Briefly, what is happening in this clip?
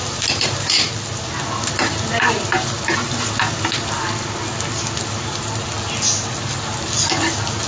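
Chopped red onion and garlic sizzling in oil in a nonstick frying pan, with scattered sharp clicks throughout.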